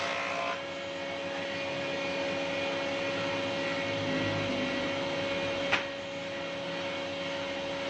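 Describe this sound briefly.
Combination woodworking machine's jointer running with a steady whine while a long wooden plank is fed over its cutterhead, the planing noise swelling in stretches as the knives shave the board.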